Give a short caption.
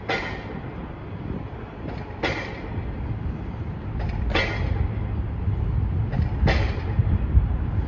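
Approaching VL10U electric locomotive with a container train: a low rumble that grows louder.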